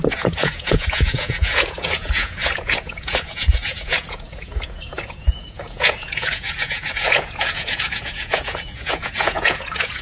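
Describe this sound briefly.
Green scouring pad scrubbing crab shells under water in a plastic basin: quick, repeated scratchy strokes, with water sloshing.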